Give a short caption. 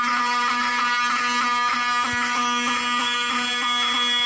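Several fire alarm horns, Wheelock 7002s among them, sound together in one continuous, loud, harsh buzzing tone: the system is in alarm from an activated smoke detector.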